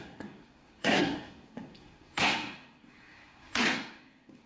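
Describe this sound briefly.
A machete blade striking a husked coconut held in the hand to crack the shell and split it in half.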